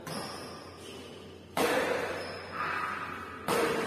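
Badminton rackets striking a shuttlecock in a rally: four sharp hits roughly a second apart, the second and fourth loudest, each echoing in the large hall.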